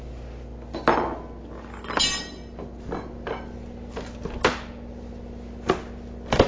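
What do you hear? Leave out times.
Irregular metal blows of a hammer and pry bar working at the old wood-and-fiberglass hatch coaming, about twenty strikes with uneven gaps.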